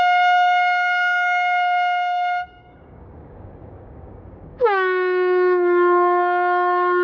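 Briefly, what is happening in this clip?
Handheld compressed-air horn sounding two long blasts while carried past at walking pace.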